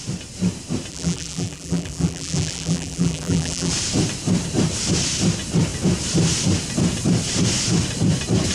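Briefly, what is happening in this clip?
NSW 50 class steam locomotive No. 5069 under way.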